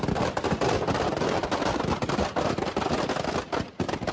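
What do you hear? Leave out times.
Rapid, continuous crackling and banging of the firecrackers packed into a burning Ravana effigy as they go off.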